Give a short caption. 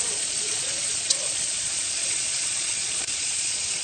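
Low, steady background hiss of room noise.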